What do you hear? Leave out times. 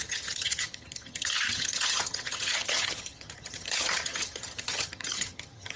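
Foil wrapper of a Pokémon TCG Crown Zenith booster pack crinkling as it is torn open and the cards pulled out.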